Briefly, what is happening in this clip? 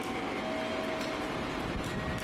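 Meitetsu 2200 series electric limited express running through a station at high speed on rain-soaked track.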